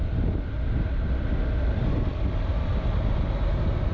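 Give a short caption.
Honda NC700X motorcycle's parallel-twin engine running on the move, its note rising and falling a little through the bends, over a steady rush of wind and road noise on the bike-mounted camera's microphone.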